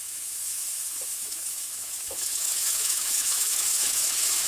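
Sliced onions, tomatoes and ginger-garlic paste sizzling in hot oil in a frying pan while a silicone spatula stirs them. The sizzle grows louder about halfway through.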